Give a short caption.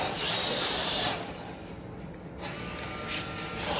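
Toy remote-control car's small electric drive motor whining as it drives.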